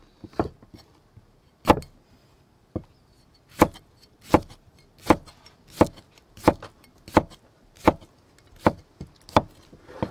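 Knife chopping cucumber on a wooden chopping block: a series of sharp knocks of the blade on the wood, a few spaced out at first, then about one every three-quarters of a second.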